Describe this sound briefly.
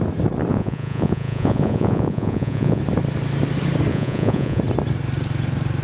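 Motor scooter riding at steady speed: a steady low engine hum under wind rushing over the microphone.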